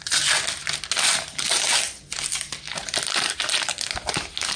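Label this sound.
card pack wrapper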